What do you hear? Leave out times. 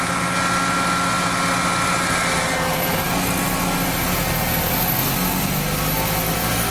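Diesel engines of a convoy of seismic vibrator (thumper) trucks idling together in a steady drone.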